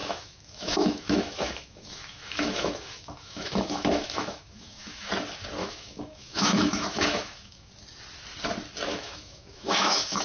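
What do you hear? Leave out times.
Bare feet treading and squishing moist chocolate cake in a steel pot: irregular wet squelches and sticky smacks.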